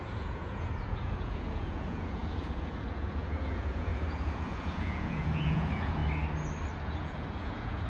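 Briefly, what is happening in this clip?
Outdoor town ambience.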